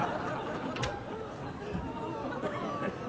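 Low murmur of studio audience chatter settling after laughter, with a single sharp click about half a second in.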